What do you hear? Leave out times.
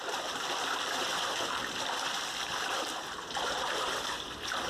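Wooden-framed hand net being swept through the shallow water of a small fish tank.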